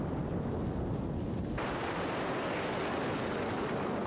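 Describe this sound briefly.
Loud thunderstorm: continuous low rumbling thunder over rain.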